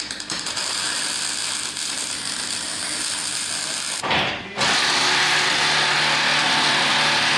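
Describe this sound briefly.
MIG welder crackling and hissing as steel plate is welded onto a car door, in two runs.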